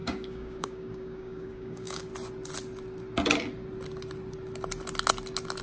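Foil wrapper of a Pokémon booster pack crinkling in the hands, with scattered crackles. The pack is then torn open in a dense burst of crackling about five and a half seconds in, the sound of a fresh pack opening.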